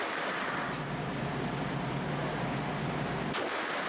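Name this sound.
revolver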